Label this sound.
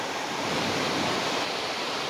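river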